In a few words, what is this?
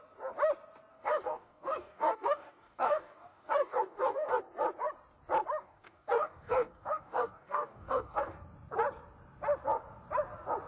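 dog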